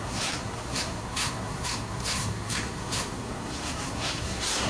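Short cutting and tearing strokes, about two a second, as the skin is worked off a large hanging sturgeon by hand and knife; a louder stroke ending in a sharp click near the end.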